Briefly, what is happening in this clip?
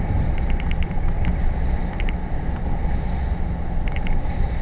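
Small boat's outboard motor running steadily under way, with wind buffeting the microphone and water splashing against an inflatable boat's hull in short, scattered ticks.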